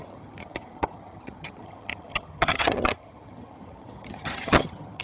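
Willcox & Gibbs hand-cranked chain-stitch sewing machine being turned, its mechanism ticking and clicking irregularly, with two louder scraping rattles, one around the middle and one near the end.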